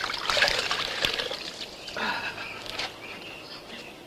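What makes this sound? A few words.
water splashing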